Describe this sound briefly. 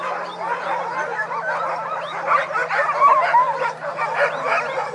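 A large group of harnessed sled dogs yipping, barking and howling all at once in a continuous excited chorus, the typical clamour of teams hooked up and eager to run.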